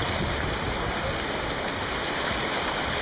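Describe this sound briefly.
Churning, splashing seawater from a mass of swimmers thrashing through the water at a triathlon mass swim start, a dense steady wash of noise.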